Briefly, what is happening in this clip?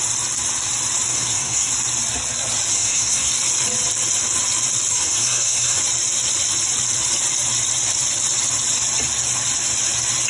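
Brown beans sizzling in oil and spices in a metal pot while a metal spoon stirs them, scraping and clicking against the pot.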